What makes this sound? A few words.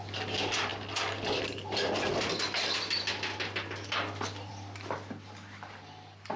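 door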